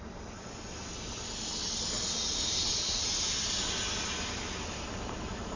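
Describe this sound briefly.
Air hissing out of inflatable plastic toys as a car tyre squashes them, in two long swells.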